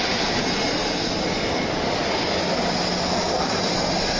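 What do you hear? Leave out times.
Corrugated roofing-sheet roll forming machine running, the steel strip feeding off the decoiler through the forming rollers: a steady mechanical hum and rattle with a few brief high squeals.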